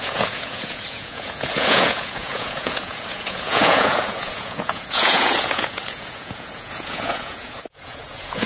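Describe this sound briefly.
Insects singing in a steady high drone, with intermittent short rustles and crunches like footsteps through dry forest litter.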